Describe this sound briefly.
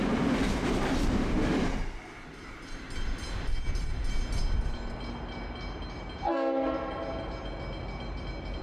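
Intermodal container freight train passing close at speed, its wagons rumbling and clattering over the rails.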